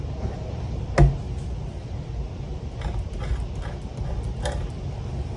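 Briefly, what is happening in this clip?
Scattered light taps and clicks.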